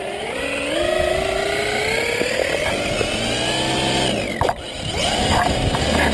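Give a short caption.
Tamiya Subaru Brat electric RC truck driving over loose dirt: its motor and gears whine, rising in pitch as it speeds up and falling away, again and again. Sharp knocks come from bumps and landings.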